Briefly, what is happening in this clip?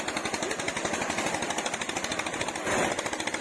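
Diesel engines of two small tractors, a Mahindra 265 DI and an Eicher 242, running hard under load as they pull against each other on a chain: a rapid, even knocking.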